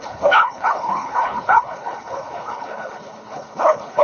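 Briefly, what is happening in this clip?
A pack of leashed boar-hunting dogs barking and yelping, with whining and whimpering between the barks.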